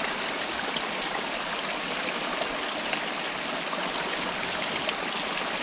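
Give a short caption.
Small rocky stream running and splashing over stones, a steady rushing hiss.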